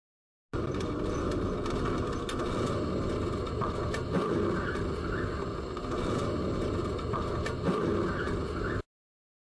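Tram running along its rails, heard from inside the driver's cab: a steady rumble and rattle, with a few clicks and knocks. It starts about half a second in and cuts off suddenly near the end.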